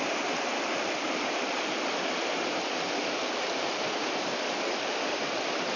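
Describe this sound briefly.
Salgado River water rushing steadily over rock ledges and through narrow rock channels in small cascades: an even, unbroken rush, mostly high in pitch.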